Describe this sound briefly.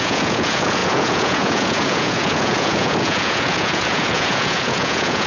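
Wind rushing over the microphone of a moving vehicle on the road, a loud steady roar of noise with road and vehicle noise underneath.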